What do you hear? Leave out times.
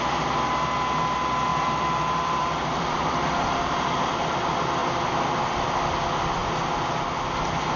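Massey Ferguson 2760E compact tractor's diesel engine running steadily while driving a RhinoAG FA713 7-foot rear finish mower through the PTO, a loud continuous drone with a steady whine above it.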